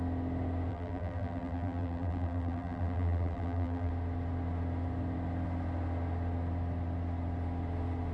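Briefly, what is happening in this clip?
Single-engine light aircraft's piston engine and propeller running at high power through the takeoff roll and liftoff, heard from inside the cockpit as a steady drone.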